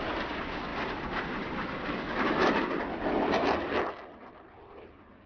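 Jet noise from Blue Angels F/A-18 Hornets passing by: a loud, rushing sound with sharp crackles that peaks about three seconds in, then drops off sharply about four seconds in and fades.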